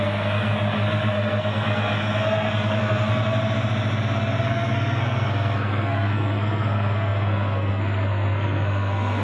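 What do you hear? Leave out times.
Diesel engine of a truck hauling a trailer load of concrete poles, a steady low drone that grows louder as it approaches and passes.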